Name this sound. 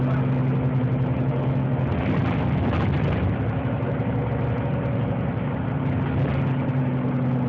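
bus engine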